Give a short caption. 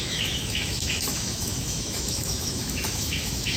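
Several birds singing and calling.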